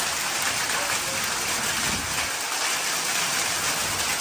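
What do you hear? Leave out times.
Heavy rain pouring down onto a paved yard and nearby roofs, a dense steady hiss.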